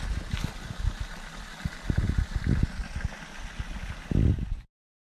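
Flowing stream water rushing as a steady hiss, with irregular low thumps on the microphone. It cuts off abruptly a little over four and a half seconds in.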